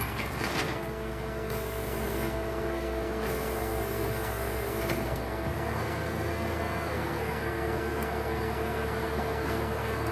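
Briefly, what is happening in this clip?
Bobcat compact track loader's diesel engine running steadily.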